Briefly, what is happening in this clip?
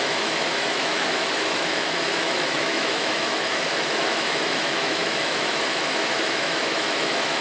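Laser powder-bed metal 3D printer running.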